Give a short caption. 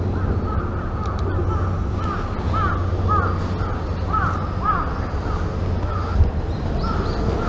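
Crows cawing, a long string of short calls, over a steady low rumble.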